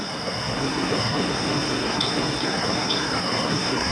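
Steady background noise with a thin high whine, and a few light clicks about two and three seconds in as the aluminum lure mold half is handled.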